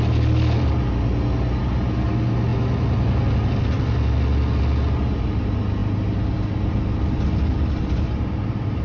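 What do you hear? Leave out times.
Diesel engine of a Mercedes-Benz Citaro C2 G articulated bus, an OM936h straight-six with a Voith D864.6 gearbox, running as a steady low drone with a few short knocks. The owner says this engine no longer sounds healthy.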